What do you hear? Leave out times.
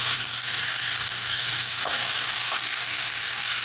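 Raw bone-in pork chops sizzling as they are laid one after another into a hot frying pan.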